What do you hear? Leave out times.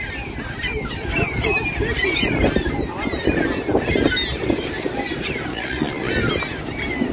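A flock of waterbirds calling, many short overlapping calls without pause.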